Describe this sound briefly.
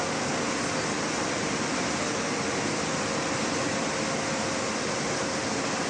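Ten-colour rotogravure printing press running: a steady, loud mechanical whir and rush of noise, with a faint steady tone underneath.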